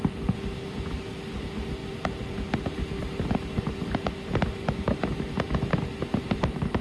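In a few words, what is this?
fireworks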